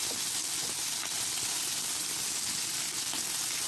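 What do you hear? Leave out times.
Onion, bell peppers and carrot sizzling in hot oil in a frying pan, a steady hiss, as they are stir-fried with a spatula that clicks against the pan now and then.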